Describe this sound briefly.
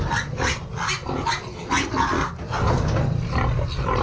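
Berkshire–Yorkshire cross piglets squealing and grunting as they are handled and loaded into a livestock trailer.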